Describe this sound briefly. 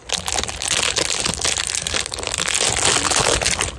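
Clear plastic wrapper around a squishy toy crinkling as it is handled and pulled open by hand.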